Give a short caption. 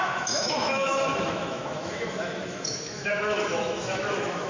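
Gym sound of a basketball game: a ball bouncing on the hardwood court among the calls and chatter of players and spectators, echoing in the large hall.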